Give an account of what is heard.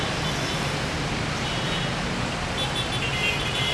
Soundscapes > Urban
250806 201202 PH Heavy traffic in Manila
Heavy traffic in Manila. I made this recording from a footbridge, over EDSA (in Manila, Philippines). One can hear lots of vehicles passing by in the humid street, like cars, motorcycles, trucks and jeepneys, as well as horns, and voices of the men calling passengers to ride in their jeepneys. Recorded in August 2025 with a Zoom H5studio (built-in XY microphones). Fade in/out applied in Audacity.
motorcycles, truck, road, horn, motorcycle, Philippines, car, honking, soundscape, ambience, trucks, humid